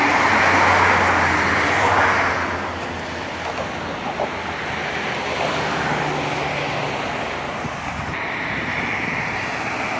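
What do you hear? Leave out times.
Traffic noise heard from a moving vehicle: a steady rush of tyre and wind noise.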